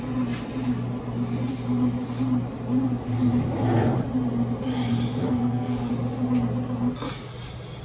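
Pohl Schmitt bread machine's kneading motor running with a steady hum as the paddle works the dough, with a few faint knocks, then stopping about seven seconds in: the machine pausing between kneading cycles.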